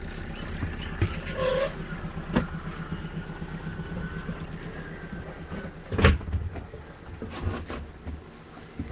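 Small marine diesel engine idling, a steady low pulsing drone that fades away near the end. A single heavy thud about five and a half seconds in, like a footstep on wooden steps.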